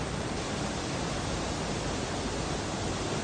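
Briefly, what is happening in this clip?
Kirkjufellsfoss waterfall.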